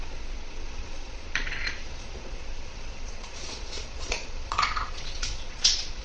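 Light clinks and clicks of kitchen utensils being handled on a counter: measuring spoons and small containers knocking together. One click comes about one and a half seconds in, then a string of them over the next four seconds, the last the loudest.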